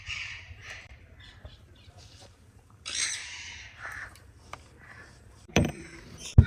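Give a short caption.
Nuts being handled, with almonds dropping into a stone mortar with a few clicks.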